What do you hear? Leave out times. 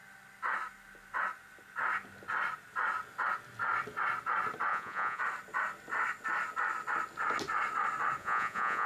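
Model LMS steam tank locomotive's DCC sound decoder playing steam exhaust chuffs through its small onboard speaker.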